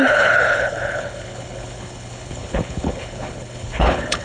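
A girl's short sigh-like vocal sound at the start, followed by near quiet with a few faint clicks and a soft knock about four seconds in.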